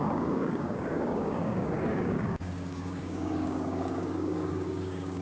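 Jet fighter's engine noise as it flies a display pass, a loud rushing sound that cuts off abruptly about two and a half seconds in. A steady, even drone with a low hum follows.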